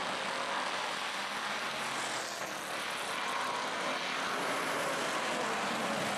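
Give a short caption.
A field of street stock race cars running laps on an oval track, their engines loud and continuous, pitch rising and falling as cars pass and rev through the turns.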